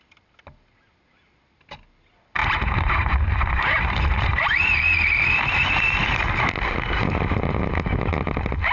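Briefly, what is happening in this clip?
Traxxas Bandit VXL RC buggy's brushless electric motor whining up and down in pitch as it accelerates, with its tyres hissing and splashing through standing water.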